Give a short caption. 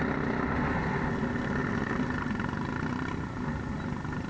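Off-road motorcycle engine running steadily while riding over a rough dirt track.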